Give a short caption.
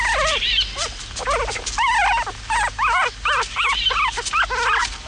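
Wolf pups whimpering and squealing in the den.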